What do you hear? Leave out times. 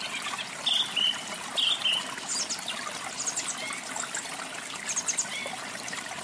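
Steady rush of falling water from a waterfall, with songbirds chirping over it in several short runs of quick high chirps.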